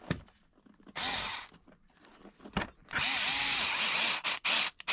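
Electric screwdriver driving in a screw, run in short bursts: one about a second in, a longer one of about a second and a half past the middle with the motor's pitch rising and falling, then a few quick blips near the end.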